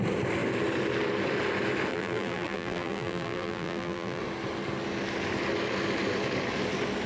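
A glass pot lid is set down on a pot with a short clatter at the start. After that, chicken curry sizzles and bubbles steadily under the lid, over a faint steady hum.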